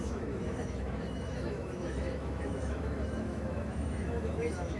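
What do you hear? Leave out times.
Bus engine and road rumble heard from inside the passenger cabin while driving, steady throughout, with indistinct passenger voices in the background.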